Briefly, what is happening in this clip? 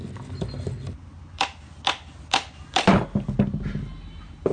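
A punch tapped with a hammer to drive the armature out of a Makita 4100NB cutter's motor housing.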